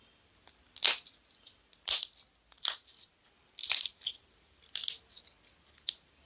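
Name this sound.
slime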